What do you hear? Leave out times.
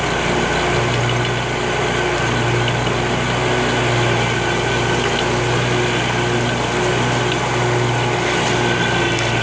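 Scag Cheetah 52 zero-turn riding mower running steadily while cutting grass, a loud, constant engine hum.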